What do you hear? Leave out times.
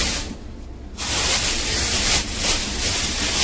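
Thin plastic produce bags rustling and crinkling in uneven bursts as fruit is taken out of them and set down, with a few light knocks.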